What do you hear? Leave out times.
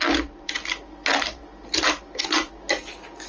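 Metal spatulas striking and scraping a roll ice cream machine's steel freezing plate as the frozen mix is spread and chopped.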